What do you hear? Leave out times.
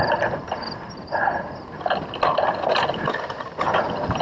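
Cyclocross bike ridden over bumpy grass, its frame and parts rattling.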